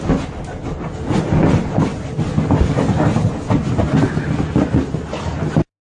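A dog rubbing and digging its face and body along leather couch cushions: irregular scraping, rubbing and thumping of fur and claws on leather. It cuts off suddenly about five and a half seconds in.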